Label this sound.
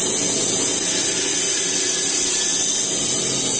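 bandsaw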